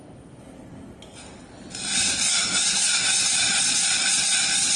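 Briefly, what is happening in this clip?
Steel plane iron from a Record No. 4 plane rubbed back and forth on an oiled Norton Crystolon silicon-carbide stone.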